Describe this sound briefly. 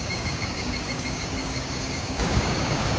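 Steady rushing of a mountain stream with a faint high insect drone over it.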